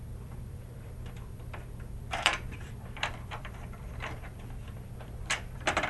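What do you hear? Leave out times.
Screw being fastened by hand into the graphics card's metal bracket on the computer case: irregular small metallic clicks, ticks and scrapes, a few louder knocks among them, over a faint steady low hum.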